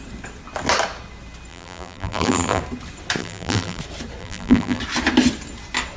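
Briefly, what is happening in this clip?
Scattered knocks, clicks and rattles of a refrigerator's door and plastic shelves as a husky puppy clambers into the fridge, about eight irregular bumps.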